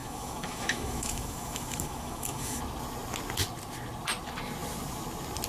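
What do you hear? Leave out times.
Small plastic building bricks and wheel parts clicking and snapping together by hand.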